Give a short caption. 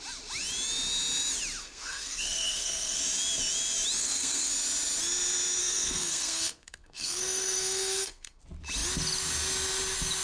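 Hercules cordless drill with a 5/16-inch bit boring a hole through a melamine board. The motor whine rises as it spins up and shifts in pitch under load.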